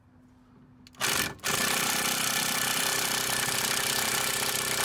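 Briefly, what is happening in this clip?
Impact wrench hammering a lug nut down over a stud-installer tool to draw a new wheel stud into the rear hub.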